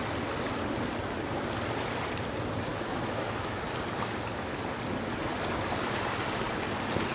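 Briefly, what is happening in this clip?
Steady wash of ocean surf, an even rushing noise with no distinct breaks.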